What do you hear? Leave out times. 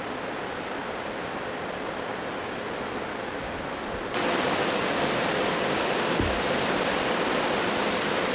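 Steady, even rushing noise, the ambience of a large hall, with no distinct events.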